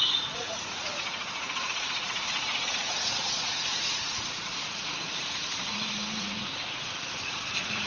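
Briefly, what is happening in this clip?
Road traffic on a highway: a steady wash of vehicle noise.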